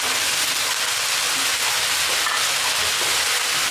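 Chopped mixed vegetables (cauliflower, green beans, carrot) sizzling in hot oil in a frying pan, a steady hiss, with a wooden spatula stirring them near the end.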